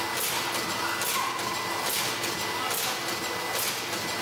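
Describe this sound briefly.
Horizontal pouch form-fill-seal packing machine with an auger powder filler running through its cycle.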